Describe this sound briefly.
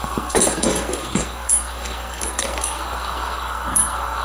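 Small steel hardware (bolts, washers and nuts) clinking and rattling as it is picked through in a cardboard box: an irregular scatter of sharp metallic clicks, some with a brief high ring.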